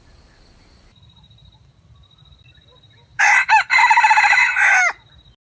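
Red junglefowl rooster crowing once, about three seconds in: a single short, loud crow of under two seconds with a brief break near its start.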